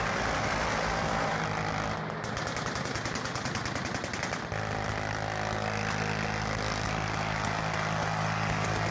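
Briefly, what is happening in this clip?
Engines of SWCC riverine assault boats running hard with the rush of their wakes as the boats pull away from the bank.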